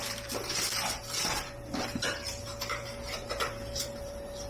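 A clear plastic bag crinkling and a small cardboard box of accessories being handled: scattered rustles and light clicks, busiest in the first second and a half, over a faint steady hum.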